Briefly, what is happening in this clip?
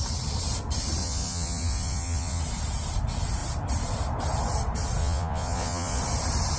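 Rust-Oleum aerosol spray can hissing as paint is sprayed in long, overlapping passes.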